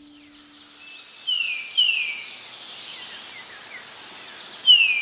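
Outdoor ambience of insects trilling steadily and high, with a bird's falling chirps, the loudest sounds, coming in two pairs about a second in and again near the end.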